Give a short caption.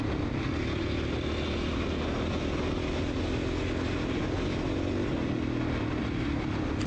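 Dirt bike engine running under way on a trail ride, steady for most of the stretch.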